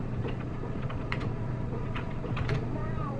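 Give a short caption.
Typing on a computer keyboard: irregular key clicks while a terminal command is entered.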